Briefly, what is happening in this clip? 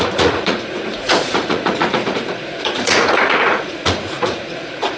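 Table football in play: the hard ball struck by the rod-mounted players and knocking off the table, in scattered sharp knocks and quick clusters of knocks.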